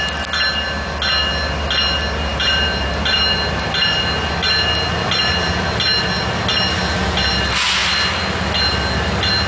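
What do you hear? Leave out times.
A GE ES44AC diesel locomotive, Canadian Pacific 8828, runs with a steady low engine drone as it leads a freight train slowly past.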